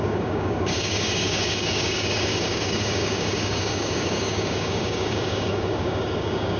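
Diesel locomotive standing and idling with a steady low hum. About half a second in, a high hiss starts abruptly and cuts off about five seconds later. A faint, slowly falling whine follows.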